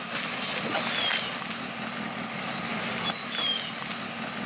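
Hummer H1 engine running low and steady as the truck crawls over a rocky trail, with one sharp knock a little over a second in.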